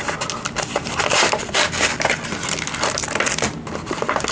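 Cardboard backing of a Pokémon card blister pack being torn and crumpled away from its plastic shell: irregular crinkling and crackling rips, the loudest a little over a second in.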